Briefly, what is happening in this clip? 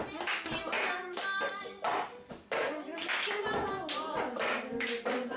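Hand claps and cups being tapped and struck down on a wooden table in the rhythm of the cup game, a fast, steady run of strokes with singing over them.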